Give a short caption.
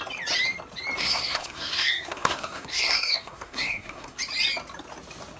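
Several Waterslager canaries chirping: short arched notes, repeated irregularly and overlapping, with occasional sharp clicks.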